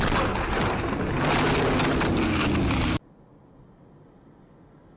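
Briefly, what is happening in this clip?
Head-on collision heard from inside the vehicle.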